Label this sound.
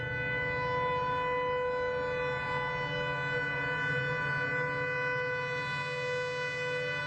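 diesel train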